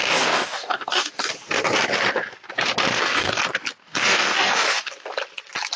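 Protective paper wrapping being pulled off a radiator and crumpled: loud, irregular crinkling in several bursts.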